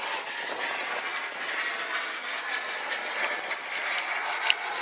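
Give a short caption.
Used engine oil streaming from the sump drain hole into a plastic sample cup as a steady rushing hiss.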